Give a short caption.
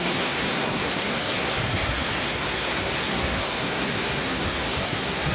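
Steady rushing of falling water from a rainforest waterfall.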